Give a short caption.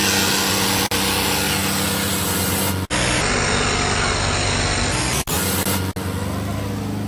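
Tractor diesel engines running hard under load in a tochan, a tractor tug-of-war.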